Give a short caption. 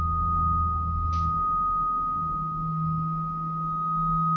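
A sustained pure tone, like a sine wave, holding one pitch and creeping slowly higher, over a low wavering drone, with a few faint clicks.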